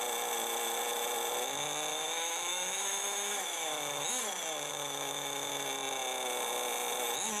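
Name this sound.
nitro RC engine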